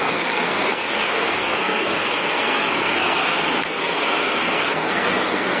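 Steady rushing background noise, with one sharp click a little over three and a half seconds in.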